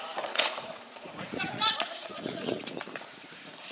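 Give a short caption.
Ball hockey play: sticks clacking against the ball and the hard rink floor in scattered sharp hits.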